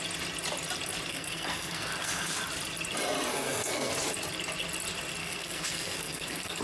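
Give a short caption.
Water running from hoses into a kitchen floor drain during a flow test.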